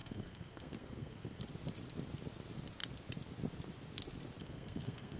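Wood campfire burning, with scattered irregular crackles and pops and two louder pops a little past the middle.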